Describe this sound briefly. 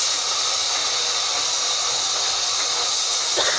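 Sawmill band saw cutting lengthwise through a mahogany log, a loud, steady high hiss of the blade in the wood.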